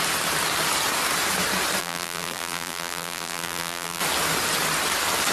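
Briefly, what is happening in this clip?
Steady rain falling, an even hiss with fine drop patter.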